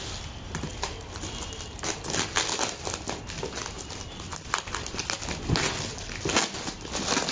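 Brown plastic packing tape and wrapping being torn and crinkled off a cardboard parcel by hand: irregular crackling and ripping, louder in the last few seconds.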